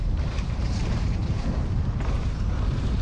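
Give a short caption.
Wind rumbling steadily on a GoPro microphone during a mountain bike ride, over a shifting hiss from tyres on a wet trail.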